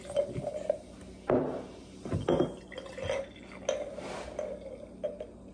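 Sparkling pear cider being poured from a glass bottle into a glass mason jar: intermittent glugging and splashing, with two sharp glass clinks about one and a half and two and a half seconds in.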